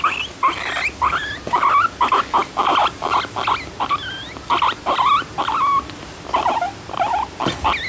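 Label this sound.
guinea pig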